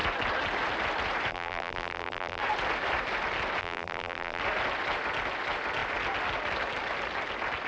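Studio audience applauding: a dense patter of many hands clapping that eases off near the end.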